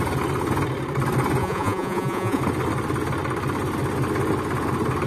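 Sonalika DI 740 III tractor's diesel engine running steadily with a rapid, even knocking beat.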